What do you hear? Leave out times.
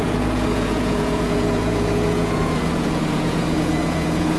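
Cessna 180 floatplane's piston engine and propeller droning steadily in cruise flight, heard from inside the cabin.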